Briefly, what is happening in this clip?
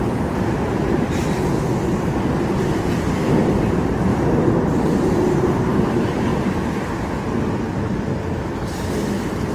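Street traffic on a rain-wet road.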